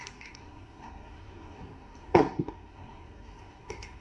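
Small metal parts of a hydraulic safety relief valve clicking and clinking as it is taken apart by hand, with one sharp metallic knock about halfway through as a steel part is set down on the table.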